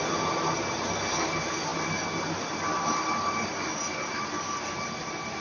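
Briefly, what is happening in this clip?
Air ambulance helicopter flying overhead and moving away: steady turbine whine over rotor and engine noise, slowly fading.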